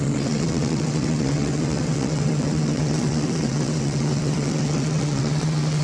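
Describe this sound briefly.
Inside a classic car cruising at steady motorway speed: a constant engine drone with road and wind noise.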